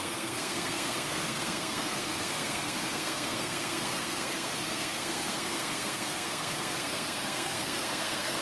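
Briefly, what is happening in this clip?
A steady, unbroken rushing noise with no breaks or changes in level.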